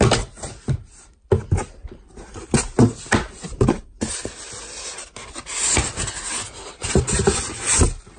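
Cardboard packing and polystyrene foam inserts being handled: irregular rubbing and scraping of card and foam, with a few sharp knocks, as the packaging is lifted and shifted.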